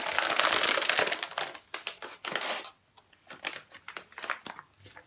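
A Colman's chicken chasseur casserole-mix sachet being crinkled and torn open by hand: a dense crackling rustle for about three seconds, then a few lighter rustles and taps.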